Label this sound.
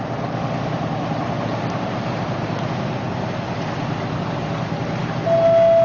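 fog horn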